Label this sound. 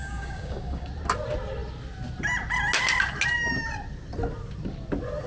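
rooster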